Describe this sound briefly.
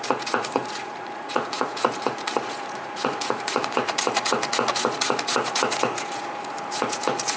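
Red cabbage being finely shredded with a long kitchen knife.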